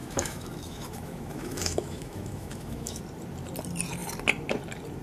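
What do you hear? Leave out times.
Close-up mouth sounds of biting and chewing edible painted fake fingernails: scattered crisp clicks and crunches.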